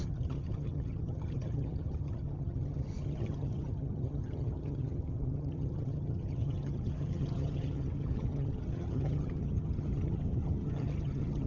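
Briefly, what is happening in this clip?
Wind rumbling on the microphone over sea water washing against jetty rocks, a steady low noise.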